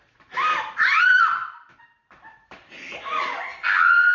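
A woman's high-pitched screams of fright: two long screams, one about half a second in and another near the end.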